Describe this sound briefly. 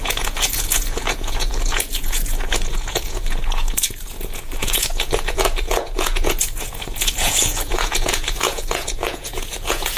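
Close-miked chewing of saucy fried skewer food: a dense, continuous run of wet crackling and crunching clicks.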